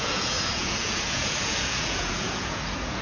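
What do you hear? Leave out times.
Urban traffic noise, a steady wash of passing vehicles.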